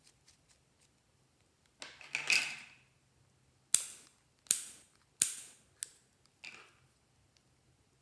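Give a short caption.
Scissors snipping through plastic gel-pen barrels: a run of sharp snaps, one cut after another.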